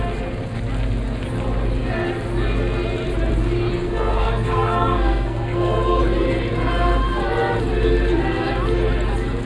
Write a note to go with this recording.
Berlin Kladow, weekend tourist's place preferably approached by the public transport ferry boat from Wannsee station, walk over Christmas market, singers, voices, market ambience, (Sony PCM D50, OKM2)